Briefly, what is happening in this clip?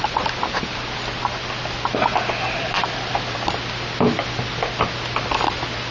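Scattered clicks, taps and rustles of handling.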